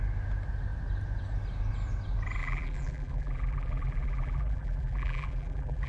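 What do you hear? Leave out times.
Chorus of frogs calling.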